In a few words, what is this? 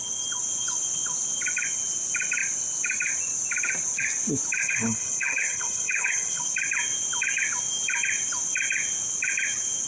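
insects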